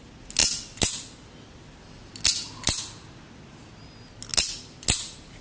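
Mini OTF automatic knife with a zinc-aluminium alloy handle and a detachable number 24 surgical scalpel blade, its slider worked so the blade fires out and snaps back. The result is three pairs of sharp snaps, the two in each pair about half a second apart and the pairs about two seconds apart.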